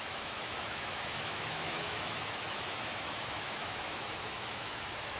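Steady hiss of a storm: wind through the tree leaves with rain, holding an even level throughout.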